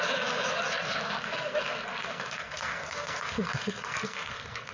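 Audience laughing and clapping, loudest at the start and dying down over the last couple of seconds, with a few scattered voices.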